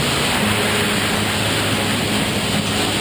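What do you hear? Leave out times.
Loud, steady wind rush buffeting the camera microphone during a tandem skydive freefall.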